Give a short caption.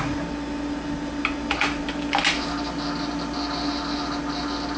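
Scattered keystrokes on a computer keyboard: isolated clicks and a few short clusters of key presses, over a steady hum.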